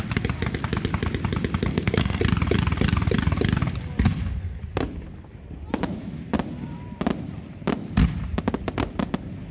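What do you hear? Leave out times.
Fireworks display finale.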